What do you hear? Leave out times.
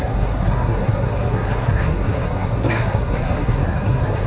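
Steady low rumble and hum inside a Class 390 Pendolino electric train carriage, with a few faint scattered clicks.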